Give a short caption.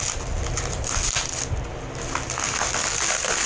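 Plastic packaging wrap crinkling and rustling as it is handled and pulled off a container by hand, with many small sharp crackles.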